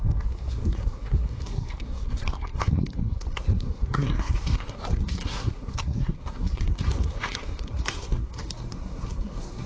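A hand sloshing and splashing through shallow seawater and mud, groping for shellfish, with many short wet splashes scattered through. Under it runs a steady low rumble of wind on the microphone.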